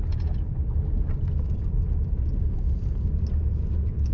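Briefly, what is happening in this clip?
A vehicle's engine and road rumble heard from inside the cab as it drives, with scattered light clicks and ticks.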